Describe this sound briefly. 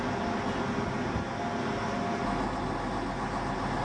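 Class 175 diesel multiple unit's underfloor diesel engine running steadily, heard from inside the door vestibule.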